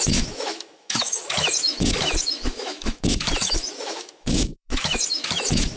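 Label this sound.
arrow impacts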